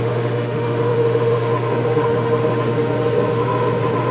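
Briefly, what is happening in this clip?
Atlas 618 bench lathe running steadily with a constant motor hum while a ball-turning attachment cuts a spinning workpiece.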